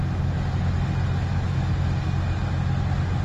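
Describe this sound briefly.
Steady low drone of a small cruise ship's engines carrying across calm water as the ship moves slowly past, growing slightly louder as it comes nearer.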